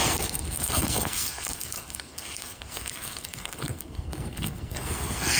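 Scissors snipping small mushroom stems amid rustling dry grass and forest litter: a few faint clicks and snips, with a louder rustle near the end.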